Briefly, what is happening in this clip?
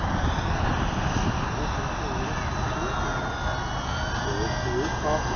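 E-Flite P-51 Mustang electric RC plane flying at a distance: a faint motor and propeller whine that slowly rises and falls in pitch as the plane passes, over steady low background noise.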